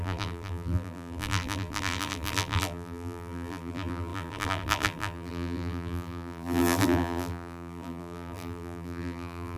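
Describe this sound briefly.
Hand tools and small metal parts clicking and rattling against a Sumo SR150M gasoline engine while it is worked on.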